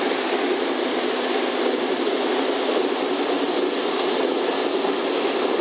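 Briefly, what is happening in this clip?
JR EF65 electric locomotive and its Chiki 5500 rail-carrying flat wagons, with the steady running noise of the locomotive and wagons.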